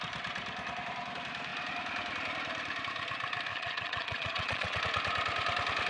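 Hand tractor's single-cylinder diesel engine running steadily under load, a fast even chugging beat, as it drags its cage wheels and harrow board through a flooded paddy.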